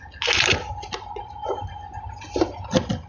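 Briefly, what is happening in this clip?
Scissors snipping and crinkling a thin piece of aluminium drink can, a string of irregular sharp clicks and crackles, as a protective sleeve is cut for fitting a steering gear box oil seal. A faint steady tone hums underneath.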